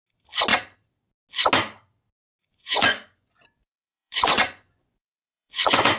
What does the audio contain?
Sound effects > Objects / House appliances
custom knife or bladed projectile thrown lodged on hard surface. inspired by lancer vs true assassin from heavens feel.